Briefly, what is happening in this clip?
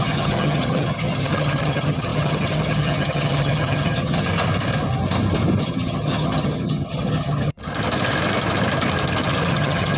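Tractor engine running with a PTO-driven New Holland small square baler working behind it, the machine clattering steadily as it picks up and bales dry sugarcane leaves.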